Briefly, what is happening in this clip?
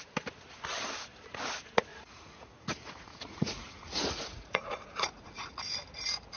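Stiff push broom and a small pointing tool scraping over wet stone paving slabs, working sandy jointing compound into the joints in many irregular rasping strokes.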